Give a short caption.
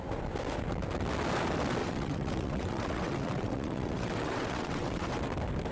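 Train running, heard from on board.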